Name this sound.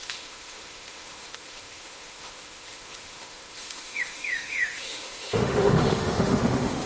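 thunderstorm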